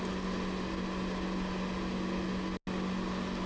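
Room tone: a steady low electrical hum under an even hiss, with the audio cutting out completely for an instant nearly three seconds in.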